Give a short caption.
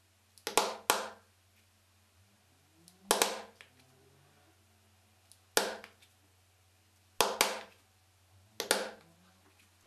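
A mallet striking a 1 mm round hole punch through a paper pattern into 1.6–1.8 mm leather, punching stitching holes.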